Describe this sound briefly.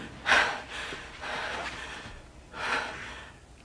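A woman gasping and breathing hard.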